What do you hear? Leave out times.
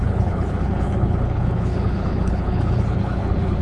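Mitsubishi inboard engine of a small fishing boat running steadily at low revs, a constant low drone.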